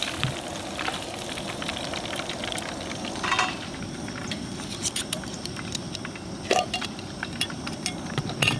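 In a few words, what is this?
frying fish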